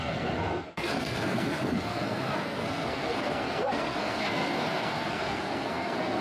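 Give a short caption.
Small ocean waves breaking and washing up a sandy shore, with splashing as a dog runs through the shallow water.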